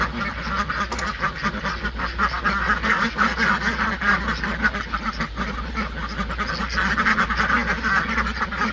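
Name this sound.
duck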